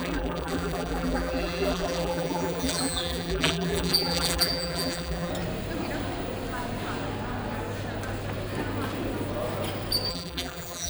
Dâmbul Rotund, Klausenburg, Rumänien - Cluj-Napoca, construction store, swinging entry
Inside as big warehouse for tools, construction and furniture. The sound of a swinging entry wing at the cash till area.
international city scapes - field recordings and social ambiences